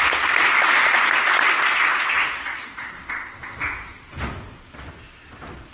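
Audience clapping, which fades out about two and a half seconds in, followed by a few faint knocks.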